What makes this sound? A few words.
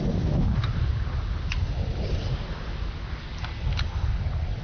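wind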